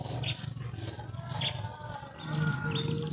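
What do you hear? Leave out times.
Birds chirping.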